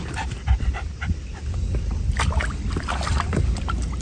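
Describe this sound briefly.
Water sloshing and splashing in a plastic tub as a Jack Russell terrier wades and moves about in it, with the dog panting, over a low rumble.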